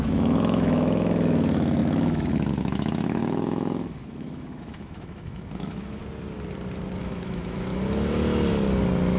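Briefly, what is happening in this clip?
Large touring motorcycles riding at walking pace through a tight cone weave, their engines running at low revs with the pitch wavering up and down as the throttle is worked.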